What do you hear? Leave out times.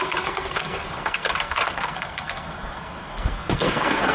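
Shovel scraping and knocking in a plastic mixing tub as wet concrete is scooped out and poured into a plastic jack-o'-lantern pail, with footsteps crunching on gravel. The noise comes in three bouts of scrapes and crunches.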